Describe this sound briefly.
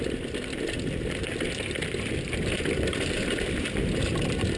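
Mountain bike rolling fast down a gravel trail.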